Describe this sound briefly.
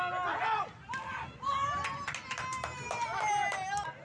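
High-pitched voices, children and spectators, shouting and calling out.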